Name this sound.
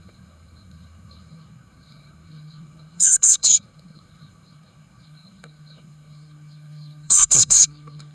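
bird chicks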